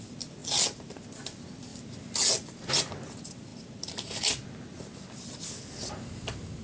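A foil or plastic card-pack wrapper being torn open by hand: a few short rips, the sharpest about four and a half seconds in.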